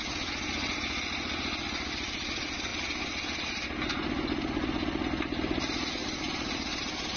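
Homemade engine-driven circular saw bench running, its engine pulsing steadily while the spinning blade rips planks of old mahogany. The cutting noise eases for a moment a little past halfway, then picks up again as the next board is fed through.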